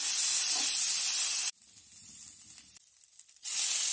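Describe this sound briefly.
Shallots frying in hot oil in an aluminium pan, sizzling while a perforated metal spoon stirs them.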